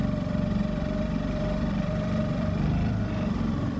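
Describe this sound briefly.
Hangkai 6.5 hp four-stroke outboard motor running a small jon boat under way.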